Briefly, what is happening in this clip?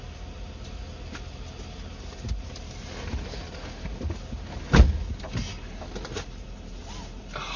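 Pickup truck engine idling, heard from inside the cab, with scattered knocks and clicks.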